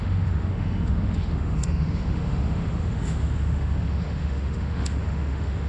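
Steady low outdoor rumble with an even hiss over it, and a few short, high chirps from small birds, one falling in pitch about one and a half seconds in.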